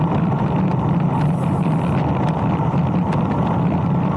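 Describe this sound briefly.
Steady rush of wind over the microphone mixed with the hum of road-bike tyres on asphalt during a fast downhill run, constant throughout with no breaks.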